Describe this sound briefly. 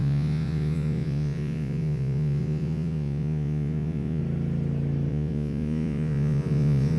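Riding lawn tractor's small engine running steadily at an even speed, its pitch wavering only slightly.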